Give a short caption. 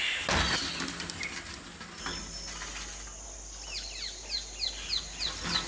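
Small birds chirping.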